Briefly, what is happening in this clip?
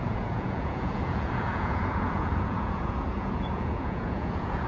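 Steady road traffic noise from cars and vans passing.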